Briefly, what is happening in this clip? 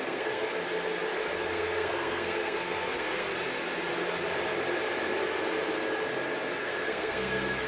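Electric cylindrical-brush carpet scrubber running steadily, its motor holding a constant hum with a couple of steady tones over the wet hiss of the brushes working shampoo foam into a rug.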